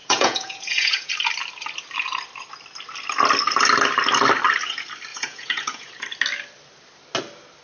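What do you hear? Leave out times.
Liquid pouring and dripping into a glass mug in two long spells, each dotted with sharp clicks.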